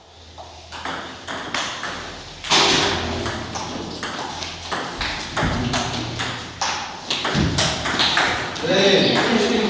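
Table tennis balls clicking off bats and tables in a quick, irregular run of sharp ticks during a rally, louder from about two and a half seconds in, with people talking in the hall.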